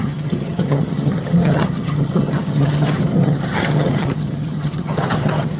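A foil-wrapped loaf being slid into a wall oven: scattered light knocks and clicks of the loaf and the oven rack being handled, with one louder thud about one and a half seconds in.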